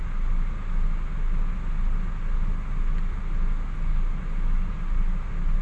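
Steady low drone inside the cab of a DAF XF truck, from its engine and running gear, even and unchanging throughout.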